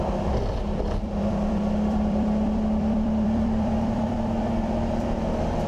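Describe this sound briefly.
BMW E30 race car's engine at race pace, heard from inside the stripped cabin, revving up and down through the gears.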